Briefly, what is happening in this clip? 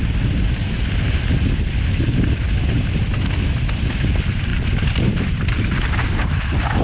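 Wind rushing over the microphone on a fast mountain-bike descent, with the tyres crunching over loose gravel and an occasional knock of the bike hitting rocks.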